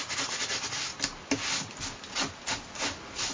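A cloth rubbed back and forth over a glued die-cut card panel to press it down onto its card base: a string of short, hissy strokes, about three a second.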